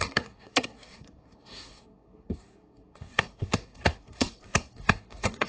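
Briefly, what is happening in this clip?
A deck of Light Seer's Tarot cards being shuffled overhand from hand to hand.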